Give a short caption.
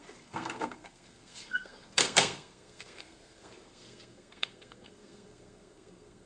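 Kitchen handling sounds.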